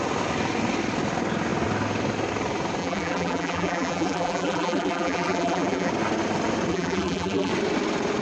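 Navy helicopters flying low overhead. Their rotors make a fast, steady chop that grows a little louder near the end.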